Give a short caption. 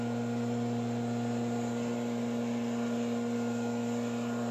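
Husqvarna 580BTS backpack blower's two-stroke engine running steadily at full throttle while blasting snow.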